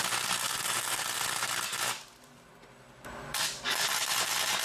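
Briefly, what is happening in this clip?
Electric arc welding crackling and sizzling as steel DOM tubing is tack-welded onto a steel rod, throwing spatter.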